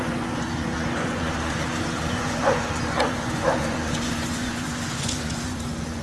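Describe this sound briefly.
Steady motor hum, typical of a lure-coursing machine pulling the lure.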